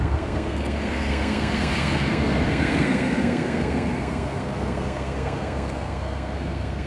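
A road vehicle passing close by: engine and tyre noise that swells to a peak about three seconds in, then slowly fades.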